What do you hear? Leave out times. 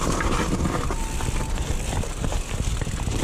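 Mountain bike rolling down a rough dirt singletrack: tyres on dirt with a steady rumble, and the frame, chain and suspension clattering in quick knocks over the bumps, picked up by a camera on the rider.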